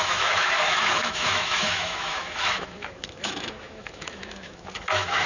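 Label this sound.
mud smoothing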